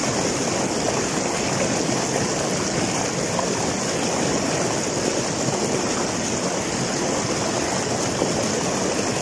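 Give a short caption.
A small river rushing and splashing over boulders in a short cascade: a steady, unchanging rush of water with a bright hiss.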